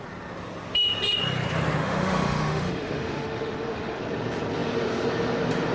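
Road traffic noise with a motor vehicle's engine passing, and a short horn toot about a second in.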